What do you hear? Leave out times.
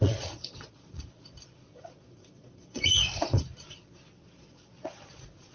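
A damp scrub sponge rubbing and knocking against a Sunbeam toaster's casing in short strokes.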